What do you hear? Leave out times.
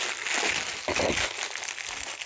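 Plastic packaging crinkling and rustling as a pack of kitchen tools is unwrapped by hand, with a few louder crackles.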